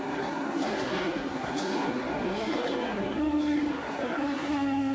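London Underground tube train approaching through the tunnel into the station, its motor whine slowly falling in pitch as it slows, over a steady running rumble with a few clicks of wheels over the rails.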